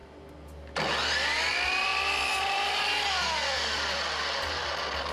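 Electric miter saw switched on about half a second in, its motor whining quickly up to full speed and holding, then dropping in pitch as it winds down, while pallet wood is cut.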